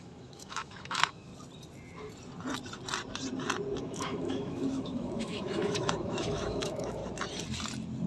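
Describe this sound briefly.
Scales being scraped off a hybrid tilapia with a blade: a series of short, scratchy scrapes and clicks.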